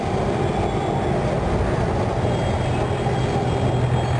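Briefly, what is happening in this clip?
Kolkata electric tram running along street rails and passing close by: a continuous rumble of wheels on track with a steady low hum.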